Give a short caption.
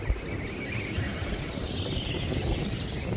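Radio-controlled car driving, its motor running with a steady whine over a rumble of wheels on rough ground.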